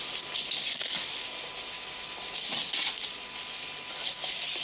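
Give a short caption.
Clothing and bedclothes rustling as a limp body is handled, with scattered small knocks and clicks.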